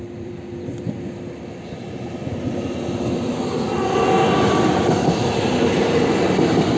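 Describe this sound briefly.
A ČD RegioPanter electric multiple unit approaching and running over the level crossing.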